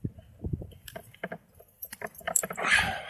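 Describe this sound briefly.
Rock-climbing handling sounds: hands and shoes scuffing and knocking on quartzite rock while metal gear jingles, in scattered short clicks and scrapes.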